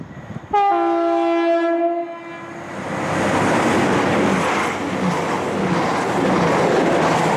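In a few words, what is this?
train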